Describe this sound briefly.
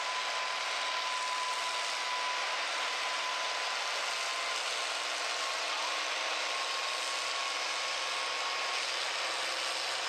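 Turbocharged International Harvester farm tractor engine working hard under full load as it pulls the weight-transfer sled, a loud, steady, rattly drone with a thin whistle on top.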